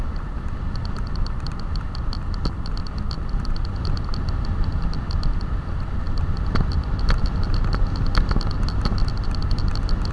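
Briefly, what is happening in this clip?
Motor scooter riding along a road: steady wind buffeting on the camera's microphone with low road rumble and scattered small rattles and ticks, and a faint steady high whine underneath.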